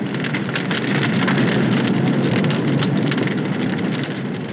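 A large fire burning: dense crackling over a steady rushing noise, swelling about two seconds in and easing off near the end.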